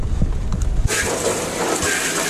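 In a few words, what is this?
hose spray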